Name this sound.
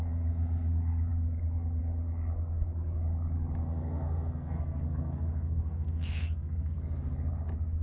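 trolling motor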